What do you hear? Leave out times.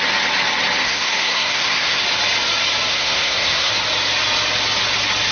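Band sawmill running, its blade sawing lengthwise through a teak log: a steady machine whine with sawing noise.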